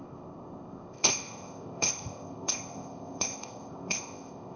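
Six sharp clicks, about one every 0.7 seconds, each dying away quickly, over a faint steady low hiss.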